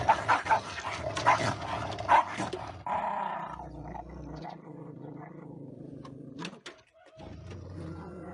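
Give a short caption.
A chihuahua and a large black dog in a confrontation.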